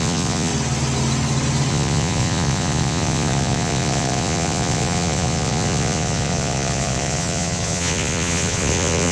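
Engine of a self-propelled nut harvester running steadily, with a hiss of its pickup and fan. About seven and a half seconds in there is a sudden change to another machine whose engine pitch wavers and rises: an orchard tree shaker at work.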